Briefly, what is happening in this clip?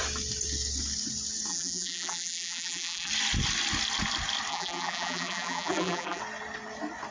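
Hot grease sizzling and bubbling in a skillet, a steady hiss.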